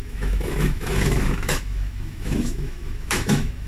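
Scissors cutting the packing tape on a cardboard box, with cardboard rustling and several sharp clicks, two close together near the end.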